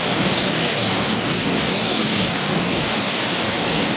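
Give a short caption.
Waterfall pouring over sandstone ledges: a steady, unbroken rush of falling water.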